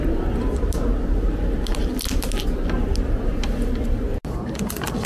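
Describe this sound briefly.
Clear plastic souvenir-magnet packaging crinkling and crackling in short, scattered clicks as it is handled, over a low steady background hum.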